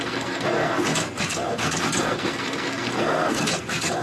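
Duplo DC-745 slitter/cutter/creaser running, feeding sheets through with a steady mechanical whirr and repeated sharp clacks. The machine is stopping each sheet to press in its creases and cutting the edges.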